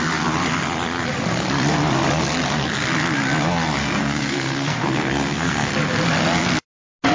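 Motocross bike engine revving up and down under hard riding on a dirt track. The sound drops out completely for a moment near the end, then resumes.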